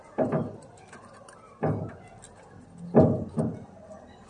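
Hands working PTFE (Teflon) tape around a brass threaded adapter, twisting it into a washer: four short, soft rustling-rubbing sounds about a second apart.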